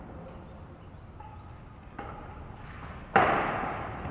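Badminton rackets striking a shuttlecock during a rally: a lighter hit about two seconds in, then a loud sharp smack about a second later with a noisy tail that fades over about a second.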